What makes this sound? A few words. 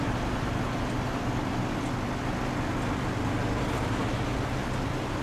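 fire engine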